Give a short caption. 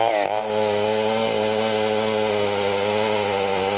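Large two-stroke chainsaw running under load while cutting a big hardwood log into boards, its engine pitch rising and dipping again and again.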